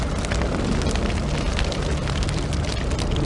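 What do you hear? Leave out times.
A steady rumbling noise scattered with many small crackles and pops.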